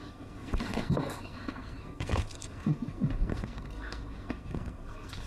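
Crunchy bites and chewing of Cheetos-coated boneless chicken wings: a few sharp crunches, loudest about half a second in and again about two seconds in, with softer chewing between.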